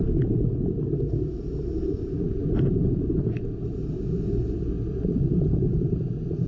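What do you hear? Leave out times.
Muffled underwater rumble picked up by a camera in a waterproof housing, with a few sharp clicks scattered through it.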